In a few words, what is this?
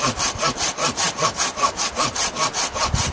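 hand saw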